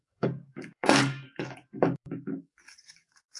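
A hot glue gun being put down on a tabletop: a run of thuds and knocks, the loudest about a second in. Faint light clicks and rustling of paper petals follow near the end.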